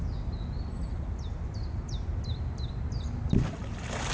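A piratka-type firecracker exploding underwater in a bog: one sharp, powerful boom about three and a half seconds in, followed by the thrown-up water splashing back down. Before the blast a small bird calls in a run of short falling notes.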